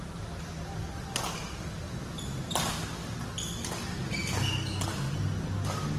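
Badminton rally: two sharp racket strikes on the shuttlecock about a second and a half apart, with short squeaks of court shoes on the floor, over a steady low hum.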